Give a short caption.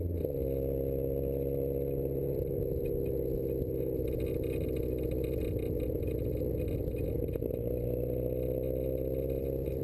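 Triumph sports car's engine, heard from inside the cabin and driven hard, revving up and easing off over and over.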